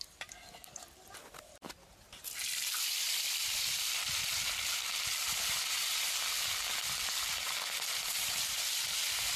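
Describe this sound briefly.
Lentil dumplings (bori) frying in oil in a karahi, with a metal spatula clicking and scraping against the pan.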